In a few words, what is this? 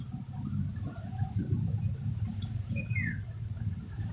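insect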